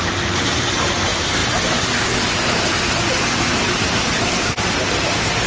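Rock waterfall spilling steadily into a swimming pool, an even rush of splashing water, with a brief break about four and a half seconds in.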